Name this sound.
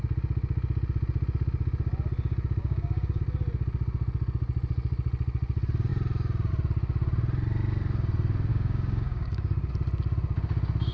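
motorcycle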